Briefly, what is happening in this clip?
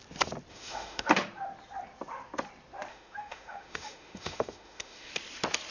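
Minced meat being kneaded and thrown down on a wooden cutting board: a run of wet slaps and knocks at uneven intervals.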